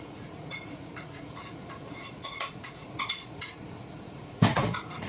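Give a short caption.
Cookware clinking and knocking as food is moved from a frying pan into a cooking pot: a run of quick utensil clinks against the pans.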